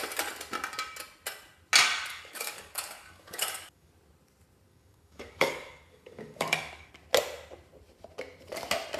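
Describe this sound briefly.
Hands handling small plastic and glass items, a plastic bowl, a nail polish bottle and tubes, over a glass dish of slime: a series of separate clatters, taps and rustles with quiet gaps between them.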